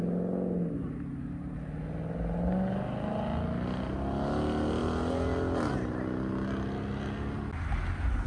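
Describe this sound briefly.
Muscle car engines revving hard and accelerating as cars pull away.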